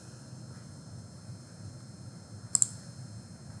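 Computer mouse button clicked, heard as two quick sharp ticks close together nearly three seconds in, over faint steady room hiss.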